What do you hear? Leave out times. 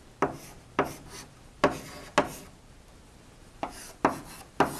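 Chalk drawing and writing on a chalkboard.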